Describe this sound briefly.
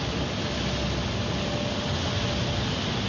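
Automatic car wash water jets spraying against the car's windshield and body, heard from inside the car as a steady hiss of spray.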